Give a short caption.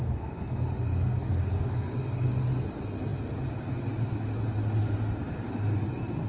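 Electric street tram passing close by on its rails.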